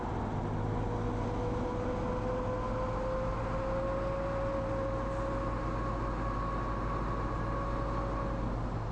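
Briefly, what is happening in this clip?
MAN TGX 18.470 truck's diesel engine and drivetrain running steadily under way, with a slowly rising and falling whine over a heavy low drone.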